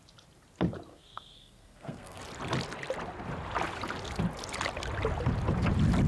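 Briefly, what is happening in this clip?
Canoe paddle strokes in calm lake water.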